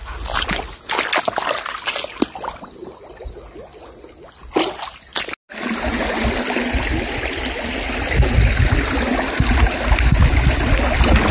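Scattered rustles and clicks, then, after an abrupt cut about halfway through, the steady rush of river water with low thumps underneath.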